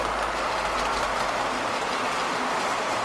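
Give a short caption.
Model train running along the track.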